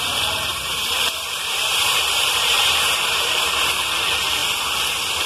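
Sweet wheat-flour dosa batter sizzling on a hot tawa as it is poured and spread with a ladle: a steady high hiss.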